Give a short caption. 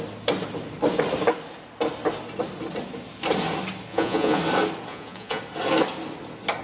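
Guide fence of a ЦДК5-3 multi-rip saw being shifted by hand along its table.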